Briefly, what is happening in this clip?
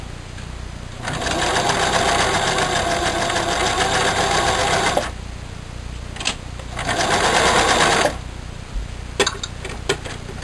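Domestic electric sewing machine stitching buttonholes through a terry-towel band.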